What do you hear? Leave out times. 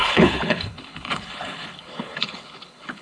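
Gear being handled in a kayak: scattered small clicks and knocks.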